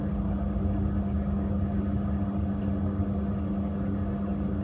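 A steady, even machine hum with one constant low tone.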